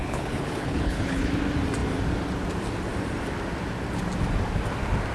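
Gusty wind rumbling on the microphone over a steady outdoor background noise.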